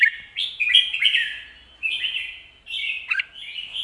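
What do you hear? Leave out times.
Red-whiskered bulbul singing.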